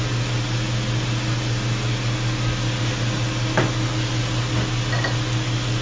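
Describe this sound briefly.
Steady low background hum, with a few light clicks of small metal engine parts being handled as a gear comes off the oil pump.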